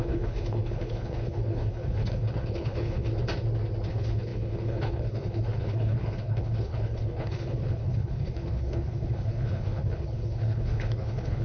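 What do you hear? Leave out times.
Steady low rumble and hum of an aerial cable car gondola travelling along its cable, heard from inside the enclosed cabin.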